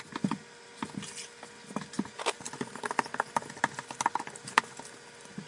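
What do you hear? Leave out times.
Grout float scraping and clicking across glass subway tiles, spreading grout and pressing it into the joints in quick, irregular strokes.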